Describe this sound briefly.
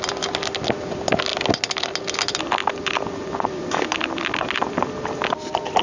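Hand wrench clicking and clinking in quick irregular runs as it works the bolts of a driveshaft flange loose, over a faint steady hum.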